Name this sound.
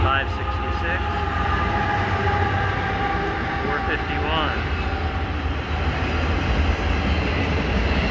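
freight train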